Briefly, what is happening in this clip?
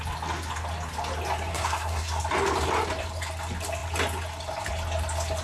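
Water running from a kitchen tap into a stainless-steel sink, with a few light clinks and knocks of kitchenware over a steady low hum.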